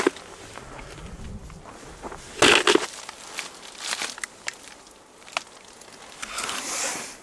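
Knocks and crunches from gear being handled in snow: a few sharp clicks at first, a loud double knock about two and a half seconds in, scattered light ticks, and a crunching rustle near the end.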